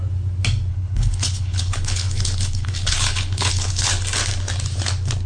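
Shiny trading-card pack wrapper being torn open and crumpled by hand, a dense crinkling crackle starting about half a second in and running until near the end.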